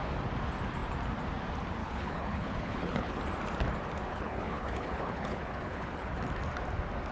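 Steady outdoor background noise, an even hiss with a low rumble, with a few faint clicks about three to four seconds in.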